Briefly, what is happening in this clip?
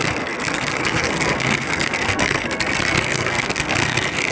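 Steady rush of wind over the microphone, with tyre hiss from a track bicycle riding on the concrete velodrome at about 25 mph.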